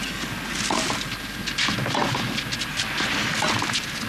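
Sharp, irregular knocks of a tennis ball, struck by rackets and bouncing on the clay court, about eight in a few seconds over a low crowd murmur.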